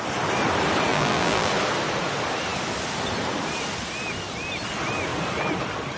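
Ocean surf washing steadily ashore, fading in at the start and cutting off suddenly near the end. A bird gives a short series of chirps about three and a half seconds in.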